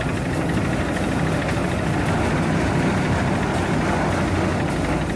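Tractor-driven threshing machine running steadily while threshing fenugreek, a continuous loud mechanical din of tractor engine and threshing drum.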